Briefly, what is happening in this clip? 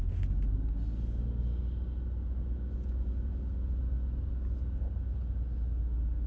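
Car engine running with a steady low road rumble as the car drives slowly.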